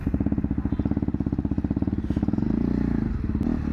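KTM Duke 390 single-cylinder engine running with a rapid, even exhaust beat, starting about a third of a second in; its note changes near the end as the bike moves off.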